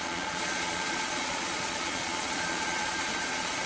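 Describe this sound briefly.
Steady whirring hiss of a Pentium III desktop computer's cooling fans running during boot, with a faint, even high whine.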